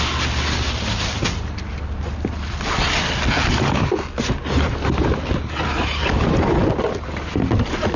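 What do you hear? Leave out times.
Wind buffeting the microphone.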